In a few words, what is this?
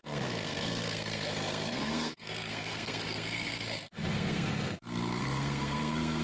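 backhoe loader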